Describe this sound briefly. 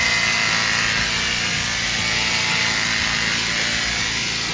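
Corded electric horse clippers running steadily with a constant buzzing hum as the blades cut through the horse's coat.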